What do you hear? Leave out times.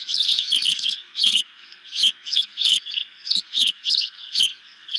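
Juvenile ospreys calling from the nest: a rapid, continuous series of high, piercing chirps that never lets up.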